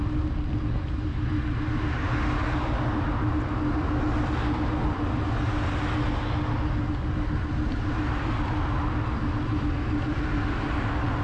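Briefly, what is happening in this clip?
City street traffic with a steady low rumble and hum.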